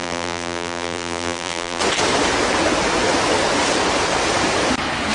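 Steady rushing of a forest stream, with two sharp snaps about one and a half seconds in, like dry twigs or leaves crackling.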